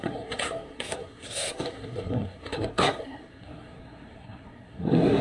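Metal spatula scraping and stirring roasting mustard oil cake, oiled with coconut oil, in a metal pan, in irregular strokes with one sharp scrape about two and a half seconds in. The oil cake must be stirred without stopping or it sticks and burns. A brief pause follows, then a louder rubbing noise near the end.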